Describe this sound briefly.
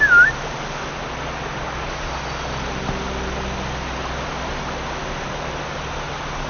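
Steady rushing noise of a swollen, flooding river current, with a faint low hum underneath.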